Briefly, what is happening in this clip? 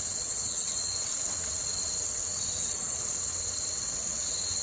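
Outdoor insect chorus.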